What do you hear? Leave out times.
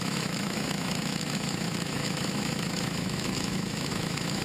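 Dirt-track race car's engine running steadily, heard from inside the cockpit, with no revving up or down.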